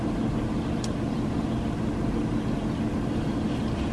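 Car idling while parked, a steady low hum heard inside the cabin, with a faint click about a second in.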